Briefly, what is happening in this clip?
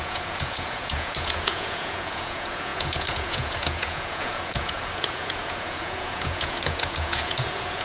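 Computer keyboard keys clicking in several short bursts of typing.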